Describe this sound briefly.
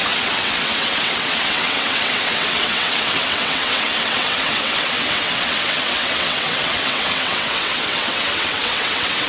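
Small forest waterfall falling over rocks.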